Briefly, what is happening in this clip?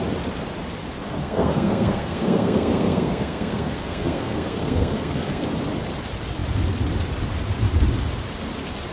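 Steady rain falling on garden plants and standing water.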